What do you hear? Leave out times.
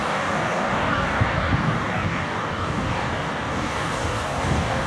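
Cars driving on a wet test track: a steady road-traffic rumble.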